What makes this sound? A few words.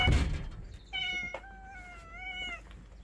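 cat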